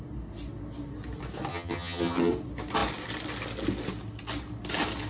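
Plastic bags and packets of groceries rustling and knocking as they are handled on a kitchen counter, with one sharp knock about two seconds in and several smaller knocks and rustles after it.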